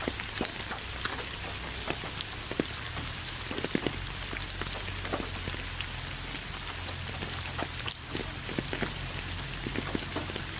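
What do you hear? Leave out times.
Steady rain, with many individual drops striking close by as distinct ticks over an even hiss.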